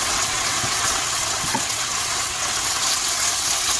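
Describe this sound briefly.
Shredded pork sizzling as it is stir-fried with black bean paste in a pan, with a wooden spatula knocking and scraping against the pan a few times.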